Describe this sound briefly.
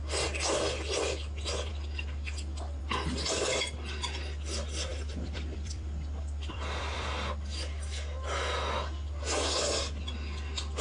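Noodles in broth being slurped from chopsticks, about five loud slurps with short pauses between, over a steady low hum.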